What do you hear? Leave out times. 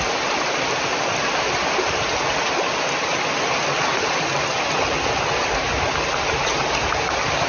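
Creek water flowing and splashing steadily over rock in a sandstone canyon, with a few faint low thumps.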